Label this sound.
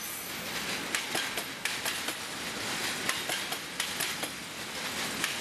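freight train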